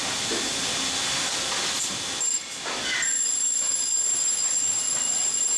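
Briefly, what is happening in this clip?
Automated plastics-forming machine running, with a steady hiss of compressed air and short squeaks now and then.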